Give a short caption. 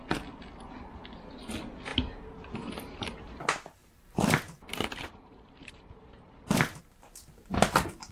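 Crispy fried chicken being pounded and crushed with a wooden rolling pin on a plastic cutting board: scattered crunches and taps.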